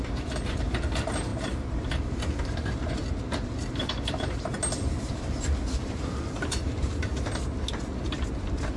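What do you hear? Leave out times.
Small clicks, taps and knocks of hands and tools working on sink drain and supply-line fittings under a cabinet, over a steady low hum.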